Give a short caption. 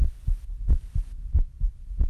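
Human heartbeat, a steady, even rhythm of low thuds over a low hum, as the heart recovers after exercise.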